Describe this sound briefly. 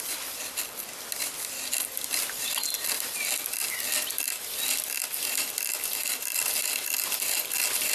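Auger bit turned in a hand brace, boring into a log.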